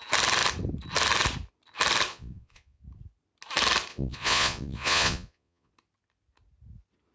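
Parkside 20 V cordless impact wrench run in six short trigger bursts, in two groups of three, each with a rapid hammering from the impact mechanism. The freshly reassembled tool is working.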